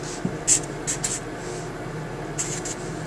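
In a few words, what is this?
marker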